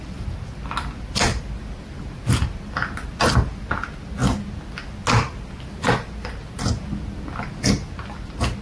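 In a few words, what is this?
slime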